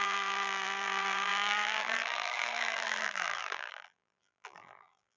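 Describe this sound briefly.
Handheld electric cutting tool running steadily as its blade cuts through the glued-in bellows and wood of a cuckoo clock case, its pitch shifting a little under load.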